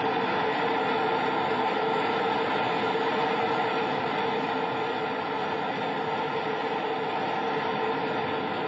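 Fireworks factory blaze, a mass of fireworks burning and going off at once, heard as a loud, steady roar with no single bang standing out.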